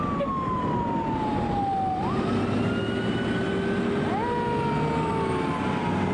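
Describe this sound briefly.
Fire engine's diesel engine running as the apparatus pulls out.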